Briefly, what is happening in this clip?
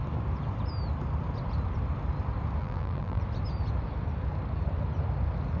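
Mallard ducklings peeping faintly with short, high chirps scattered throughout, over a steady low rumble.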